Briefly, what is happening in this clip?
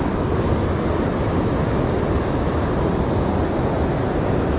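The West Branch of the Ausable River running fast and steady, an unbroken rush of water.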